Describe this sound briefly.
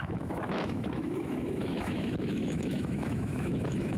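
Heavy wind buffeting on the microphone of a moving vehicle, over the vehicle's running and road noise.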